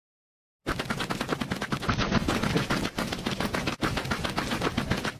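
A rapid string of sharp bangs like machine-gun fire, about ten a second. It starts suddenly about half a second in, after silence, runs on for about four and a half seconds, then fades out.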